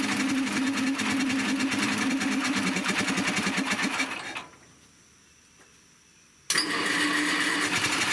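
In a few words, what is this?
pony engine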